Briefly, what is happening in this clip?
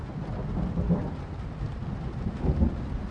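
Medium rain falling steadily.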